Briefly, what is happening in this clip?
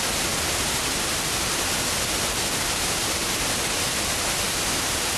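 Waterfall: heavy whitewater pouring over a rock ledge, a steady, unbroken rush of water noise.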